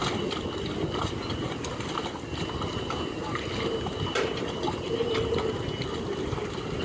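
Harbour quayside ambience: a steady low rumble with faint distant voices, scattered small clicks, and one sharp knock a little before four and a half seconds in.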